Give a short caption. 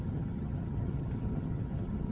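Steady low rumble of distant city street traffic, with a faint steady high tone above it.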